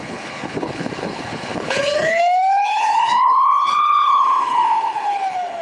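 Scania fire engine's siren comes on about one and a half seconds in and sounds one slow wail, rising in pitch for about two seconds and then falling back.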